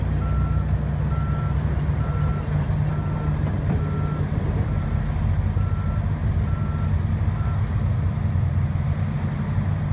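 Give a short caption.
Heavy diesel engine of a Liebherr 964 crawler excavator running steadily under load as the machine tracks onto a lowbed trailer.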